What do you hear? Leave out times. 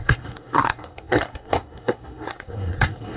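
Chalk being bitten and chewed close to the microphone.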